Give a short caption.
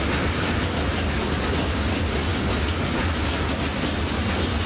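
A freight train of tank wagons rolling past close by. The wheels rumble steadily and clatter over the rail joints without let-up.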